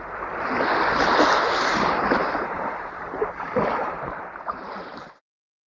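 Shallow sea waves washing up over wet sand and pebbles at the shoreline: a steady surf hiss with small crackles, cutting off suddenly about five seconds in.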